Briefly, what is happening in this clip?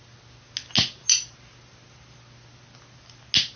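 Lips puffing on a briar tobacco pipe: about eight short, sharp smacking pops as the lips draw on the stem and part from it, unevenly spaced.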